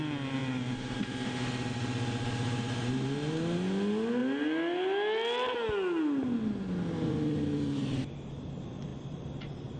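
Stunt sport-bike engine settling from revs down to idle, idling steadily, then revved once in a smooth rise and fall back to idle. Near the end the engine sound cuts off abruptly and a quieter, different engine sound takes over.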